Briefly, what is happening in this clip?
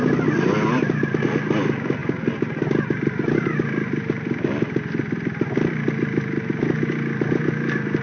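Trials motorcycle engine running at low revs as the bike creeps over rocks, with short throttle blips now and then.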